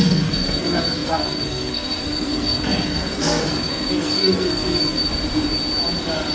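A steady high-pitched whine, with a few light clicks and faint voices under it.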